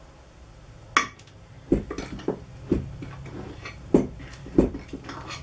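Spoons knocking and scraping against bowls as slime is stirred and lifted out, with about seven sharp clacks spread irregularly from about a second in.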